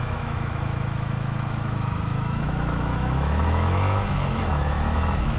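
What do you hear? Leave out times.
Motorcycle engine running on the move, with wind rushing over the microphone.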